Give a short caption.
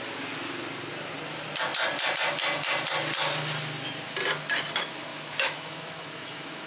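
Food sizzling in a pan, with utensils clinking and scraping against pans and dishes.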